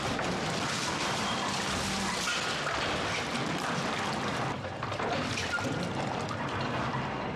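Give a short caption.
Water splashing and rushing as ice moulds are dipped in a warm-water bath to loosen the frozen blocks, over a low rumble.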